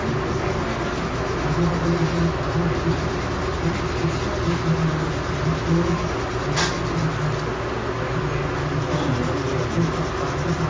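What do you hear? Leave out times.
Paintbrush bristles scratching across paper, drybrushing soft pastel onto a drawing.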